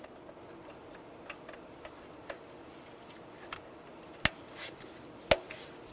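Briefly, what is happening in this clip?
Sparse sharp plastic clicks with light handling sounds: fuel injector electrical connectors being pushed on and their locking tabs snapped shut.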